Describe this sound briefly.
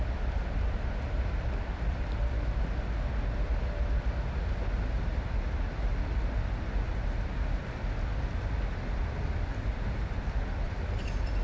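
Heavy truck's diesel engine idling with a steady low rumble.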